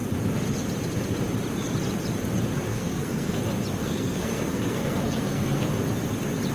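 Low steady rumble of a distant Ohmi Railway 800-series electric train approaching across open fields, with a faint steady high whine above it.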